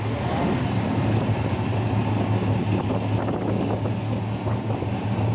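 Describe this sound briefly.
Engine of a moving vehicle running steadily through busy street traffic.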